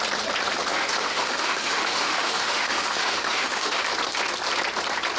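Audience applauding: many hands clapping in a dense, steady round.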